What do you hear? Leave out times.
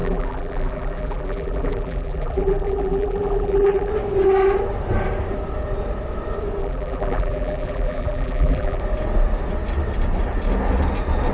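Expo Line SkyTrain car running along the track, heard from inside the car: a steady low rumble with occasional sharp clicks from the wheels.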